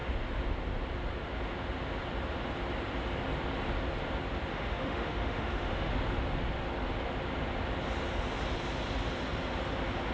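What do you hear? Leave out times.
Diesel locomotive-hauled passenger train running at the station: a steady engine hum under dense rail noise.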